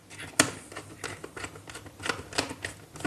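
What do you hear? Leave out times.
Small screwdriver turning a switch's terminal screw to clamp a wire on a switchboard.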